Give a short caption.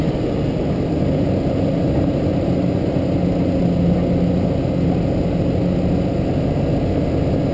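Jeep TJ engine running under way on a dirt road, with tyre and road noise.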